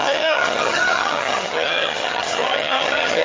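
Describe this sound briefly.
Several voices of the watching crowd calling out over one another, with no single voice carrying through.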